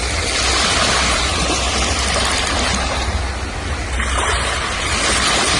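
Small waves washing up on a sandy beach, a steady wash of surf that swells a little about a second in and again near the end.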